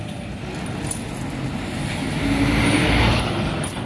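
A road vehicle, most likely a bus, passes close by. Its engine and tyre noise builds through the second half and peaks about three seconds in. Metal clinks, typical of an elephant's leg chains, come about a second in and again near the end.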